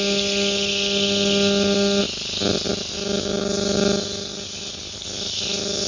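Butter sizzling on a hot nonstick tawa, with a steady electrical hum that drops out a little over one and a half seconds in. A few soft knocks follow as a bread sandwich is set down in the butter, and the sizzling carries on.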